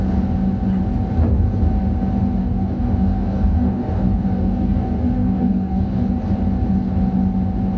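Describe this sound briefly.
Electric train heard from inside the driver's cab while running steadily along the track: a constant rumble with a steady hum and whine over it, and a few faint clicks.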